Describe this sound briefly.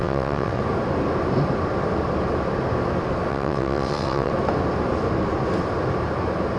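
Steady background noise with a faint hum, unchanging throughout, with no distinct events.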